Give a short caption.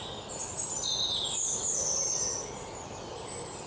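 Birds chirping, with runs of quick, high repeated notes.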